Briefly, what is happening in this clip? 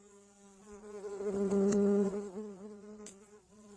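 A flying insect buzzing, its drone wavering slightly in pitch.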